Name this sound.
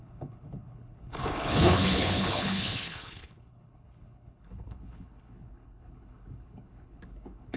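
power drill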